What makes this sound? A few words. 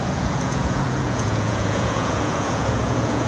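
motor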